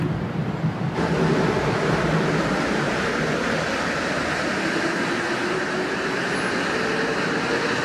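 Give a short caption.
Mexico City Metro train pulling out of the station.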